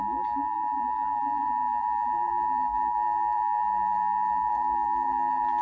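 Emergency Alert System attention signal: the steady two-tone alert (853 and 960 Hz sounded together) played over a broadcast during a required monthly test.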